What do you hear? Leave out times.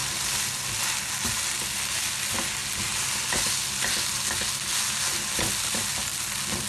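Instant noodles and vegetables sizzling as they are stir-fried in a non-stick wok: a steady frying hiss with a few short knocks and scrapes of the spatula against the pan.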